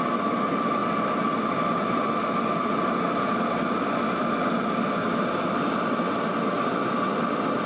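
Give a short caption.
Cabin noise of a Lockheed L-188 Electra's four Allison 501 turboprop engines on approach with flaps extended: a steady drone of engines and airflow.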